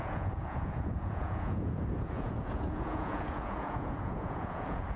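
Road traffic: a Volvo FH lorry and cars approaching, a steady wash of engine and tyre noise, with wind rumbling on the microphone.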